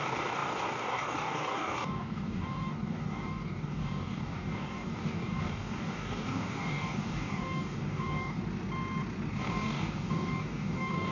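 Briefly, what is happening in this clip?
A truck engine running steadily with a reversing alarm beeping at even intervals.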